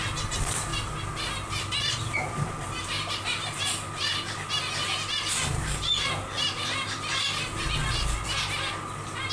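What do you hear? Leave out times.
Zebra finches calling and chattering.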